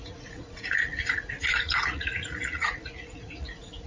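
Water poured from small glass beakers onto gravel and coarse sand in perforated plastic cups, trickling and splashing irregularly from about a second in until about three seconds in.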